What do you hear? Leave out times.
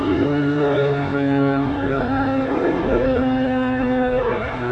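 Sentry 10V outdoor warning siren sounding a steady alert: a continuous chord of several tones that drift slowly in pitch.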